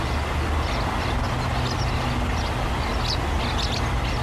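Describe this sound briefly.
Boeing 757 jet engines at takeoff power, heard from afar as a steady low rumble with a low hum while the airliner rolls and climbs toward the listener.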